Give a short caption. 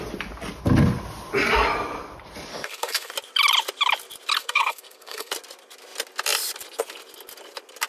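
Irregular clicking, scraping and rustling of hand work with tools and parts, with no motor clearly running.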